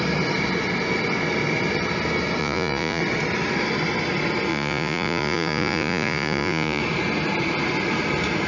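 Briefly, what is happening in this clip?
Steady roar of a street-stall gas burner at full flame under a large aluminium kadai of simmering Maggi broth.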